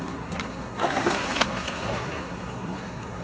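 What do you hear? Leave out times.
Pool water lapping and sloshing right by the microphone.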